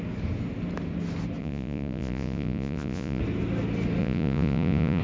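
City road traffic: a motor vehicle's engine humming steadily over the hiss of passing traffic, growing louder toward the end as it comes closer.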